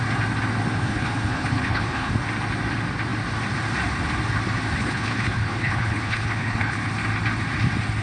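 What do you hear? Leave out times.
Case IH tractor's diesel engine running steadily under load as it drives a tractor-mounted corn harvester, with a constant crackle of dry corn stalks being cut and fed into the machine.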